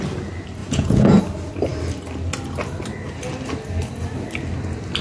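A person chewing a bite of crispy fried potato nugget, with faint scattered crunching clicks and one louder sudden mouth sound about a second in.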